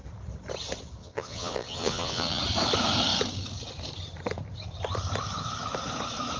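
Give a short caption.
Electric RC truck's motor and drivetrain whining as it drives over grass, the sound swelling and fading several times as the truck comes close and moves away.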